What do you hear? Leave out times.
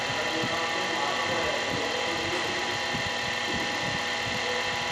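An engine running steadily, an unbroken hum of several steady tones with faint irregular ticking underneath.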